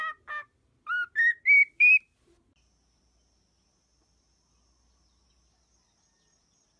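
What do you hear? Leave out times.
Cockatiel whistling at its reflection.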